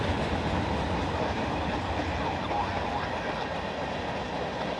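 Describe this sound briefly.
Norfolk Southern freight train rolling past, a steady rumble and rattle of railcars on the track.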